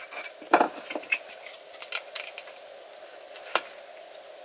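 Small plastic clicks and taps as clear plastic wings are pressed onto the pegs of a Fujimi praying-mantis model kit: a cluster of light clicks about half a second in, a few more a little later, and one sharper click near three and a half seconds in.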